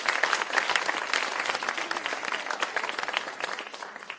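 Audience applauding: a dense patter of many hands clapping that thins out and dies away near the end.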